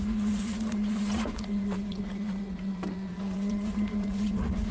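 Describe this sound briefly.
Electric fish shocker humming steadily, a loud buzzing drone that holds one pitch, while its electrode pole is worked through the water.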